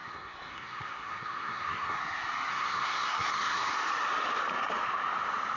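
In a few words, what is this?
vehicle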